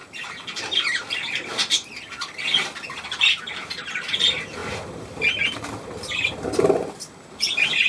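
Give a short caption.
A flock of budgerigars chattering and squawking: a dense, steady run of short, high chirps and warbles.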